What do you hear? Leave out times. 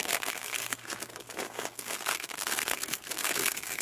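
Snow crunching and crinkling close to the microphone.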